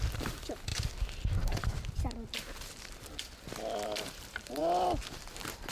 Thorncombe Woods, Dorset, UK - Crunchy footsteps
Children from Dorset Forest School walk through the woods pretending they are animals and record their footsteps on the leaves and twigs along the path.
Sounds in Nature workshop run by Gabrielle Fry. Recorded using an H4N Zoom recorder and Rode NTG2 microphone.
Dorchester, Dorset, UK, 6 August 2015, 12:00